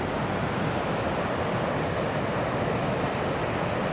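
Steady rushing of a fast river running over stony riffles, an even noise with no breaks.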